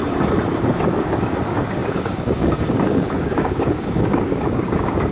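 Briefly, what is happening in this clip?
Steam locomotive and its coaches rolling slowly past on the rails, wheels knocking over rail joints.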